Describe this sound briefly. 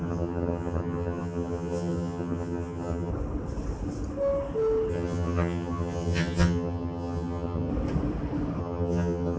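R160 subway train running, heard from the cab: a steady motor hum with rail clicks and a few knocks.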